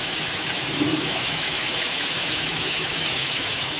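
Shredded vegetables stir-frying in oil in a wok, a steady sizzling hiss as a wooden spatula turns them over.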